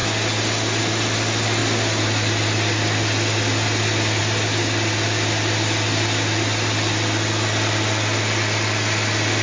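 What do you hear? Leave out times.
Hydraulic power unit of a Presse Bull Genius scrap baler running with a steady low hum.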